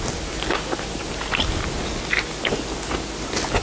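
A person chewing a mouthful of roast beef sandwich on whole-wheat bread with crisp lettuce: faint, irregular small clicks and crunches.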